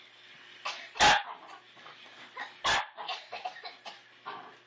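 Miniature pinscher barking in short sharp outbursts at a toy puppy: the loudest bark about a second in, another about three seconds in, with smaller yaps between.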